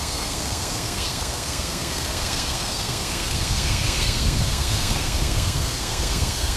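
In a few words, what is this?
room ambience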